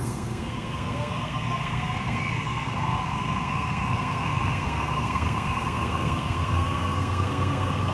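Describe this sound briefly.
A train running on the rails with a steady rumble.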